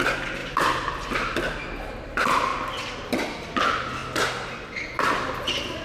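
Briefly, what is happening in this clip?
Pickleball rally: about nine sharp pops of paddles hitting the hard plastic ball and the ball bouncing on the court, each ringing briefly in the large hall.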